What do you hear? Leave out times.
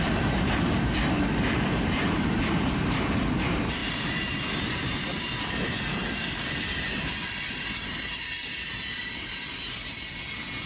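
Freight cars of a mixed manifest train rolling past: steel wheels rumbling on the rails with a thin, steady squeal and some clicking over the rail joints.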